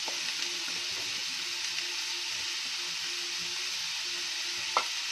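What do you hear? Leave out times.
Finely chopped onions hitting hot oil in a metal kadai.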